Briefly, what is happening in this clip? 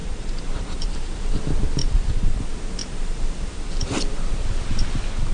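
Handling noise from a camera being carried and moved about: small bumps, rustles and scattered clicks over a low rumble.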